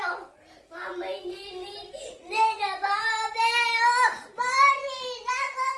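A toddler singing in a high voice, a string of short phrases with drawn-out, wavering notes.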